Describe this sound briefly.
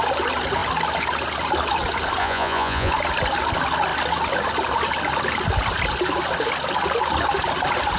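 Water trickling steadily in a thin sheet over the edge of a block, splashing onto pebbles and a plastic drain grate.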